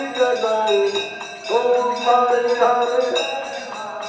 Soundscapes > Urban
Sound recorded in India where I explores the loudness produced by human activity, machines and environments in relation with society, religion and traditional culture.